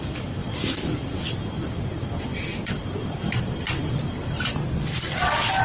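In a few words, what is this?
rooster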